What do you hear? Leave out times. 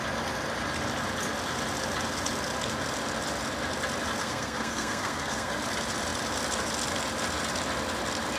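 Belt conveyor running steadily: a constant machine hum with a fixed whine from its drive, and crushed stone pouring off the head end of the belt.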